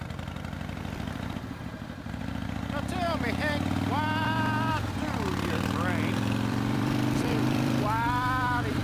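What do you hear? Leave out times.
2005 Harley-Davidson CVO Fat Boy's V-twin engine running under way, heard from the rider's seat.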